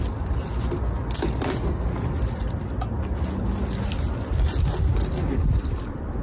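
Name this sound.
plastic bag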